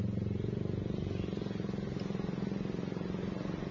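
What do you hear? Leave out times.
Steady low engine hum of street traffic.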